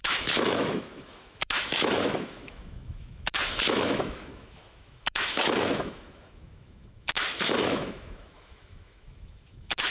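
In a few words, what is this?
rifle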